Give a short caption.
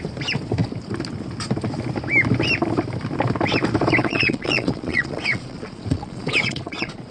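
Pekin ducklings peeping, many short high chirps that rise and fall, overlapping from several birds at once.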